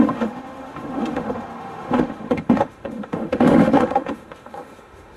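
Plastic kayak hull knocking and scraping against a car's rooftop kayak carrier as it is lifted into place: a series of thumps, the loudest and longest about three and a half seconds in.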